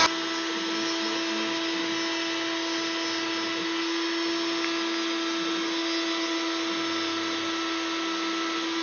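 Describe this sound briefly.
CNC router spindle running at high speed and cutting through wood: a loud, steady whine over the hiss of the bit chewing the stock.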